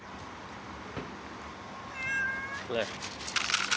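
A kitten meowing once, a high call held steady for about half a second, a little past halfway through.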